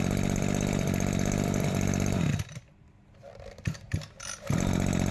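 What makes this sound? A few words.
brush cutter engine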